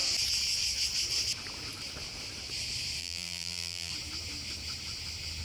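A steady, high-pitched chorus of summer insects chirring. It drops sharply in level about a second in, then carries on more faintly.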